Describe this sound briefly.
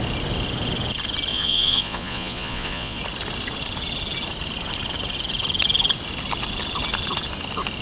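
Night-time calls of chirping insects.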